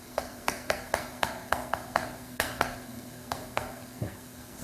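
Chalk tapping on a blackboard as characters are written: a run of faint, sharp clicks, about three a second, that thins out near the end.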